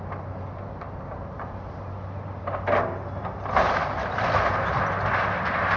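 Tracked excavator's diesel engine running steadily while its bucket tears into a house, with a brief crash about halfway through and then a longer stretch of crunching and clattering as the structure breaks and debris falls.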